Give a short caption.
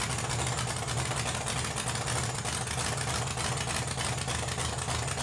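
Freshly swapped LS V8 in a Chevy S-10, idling steadily and loudly through open zoomie header pipes just after its first start.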